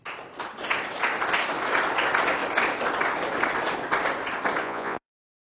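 Audience applauding. Dense clapping starts a moment in and is cut off abruptly about five seconds in.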